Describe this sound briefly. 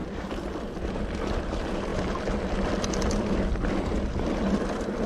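Mountain bike rolling along a dirt and gravel track: tyre rumble over the rough surface mixed with wind rushing over the camera microphone, getting louder as the bike picks up speed.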